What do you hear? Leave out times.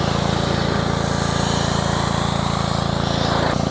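Pressure washer running steadily, its water jet hissing as it sprays a steel tractor wheel rim and tire.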